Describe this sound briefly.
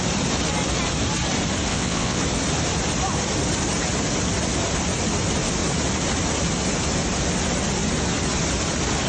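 Waterfalls and a rocky mountain stream's rapids rushing in a steady, even wash of water noise.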